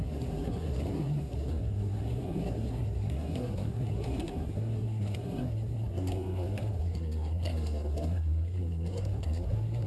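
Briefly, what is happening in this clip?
V8 engine of a Ford Ranger prerunner running hard off-road, heard from inside the cab.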